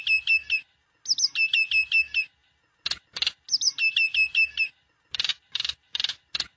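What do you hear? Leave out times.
Jalak nias (a myna) singing: a busy run of sharp clicks and short whistled notes that fall in pitch, in repeated phrases, with a few longer, loud notes in between.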